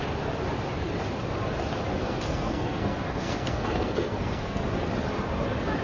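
Steady, loud rumbling outdoor noise with faint voices of a crowd mixed in.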